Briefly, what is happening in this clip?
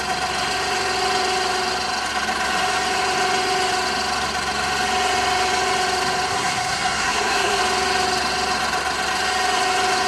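Electric ATV winch motor running under power and slowly reeling in its line.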